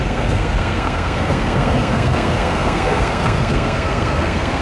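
CPTM electric commuter train running past with a steady rumble, a faint steady whine and a few faint clicks from the wheels on the track.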